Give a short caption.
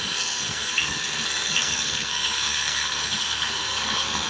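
Farm tractor engine running under load while its rear-mounted rotary tiller churns dry soil, a steady mechanical rattle.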